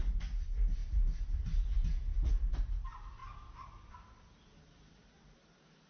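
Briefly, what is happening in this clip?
A hand-pumped garden sprayer being pumped up.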